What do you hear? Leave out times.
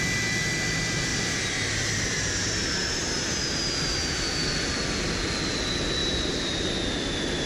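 Twin Pratt & Whitney JT8D-217A turbofans of a taxiing McDonnell Douglas MD-80-series airliner, a loud jet hiss and rumble with a steady high whine.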